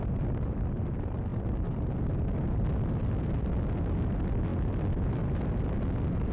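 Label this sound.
roller coaster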